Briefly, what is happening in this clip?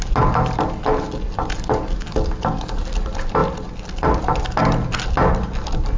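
A wire whisk beating flour and water into thick, still-lumpy pancake batter in a ceramic bowl.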